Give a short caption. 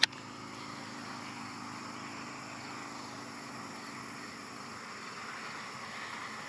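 Steady open-air noise from a small fishing boat on the water.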